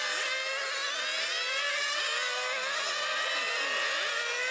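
Several 1/8-scale nitro RC buggies' small two-stroke glow engines racing together, a chorus of high-pitched whines, each rising and falling in pitch as the cars accelerate and lift off around the track.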